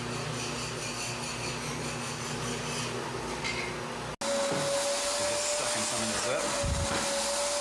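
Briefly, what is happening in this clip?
Rotary floor machine scrubbing chemical stripper into a waxed terrazzo floor, a steady low hum.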